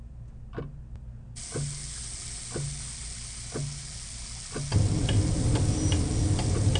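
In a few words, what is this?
alarm clock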